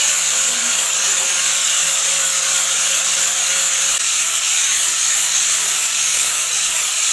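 Handheld electric angle grinder running steadily, its abrasive disc grinding the steel of a small forged hammer head: a constant hissing grind over a steady motor hum.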